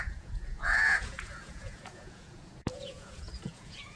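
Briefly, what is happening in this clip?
House crows cawing.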